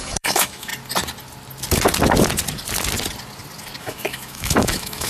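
Irregular footsteps on gravel and grass, mixed with short clicks and rustles.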